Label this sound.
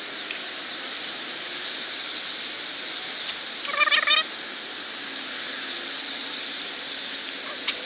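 bird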